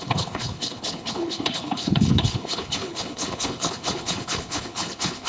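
Ratchet spanner clicking quickly and evenly, about seven clicks a second, as a brake caliper bolt is run in.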